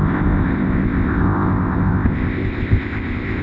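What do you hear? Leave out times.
Yamaha Ténéré adventure motorcycle engine running while riding over gravel, its note shifting a little with the throttle, heard from a helmet-mounted camera with wind rushing over the microphone in swells.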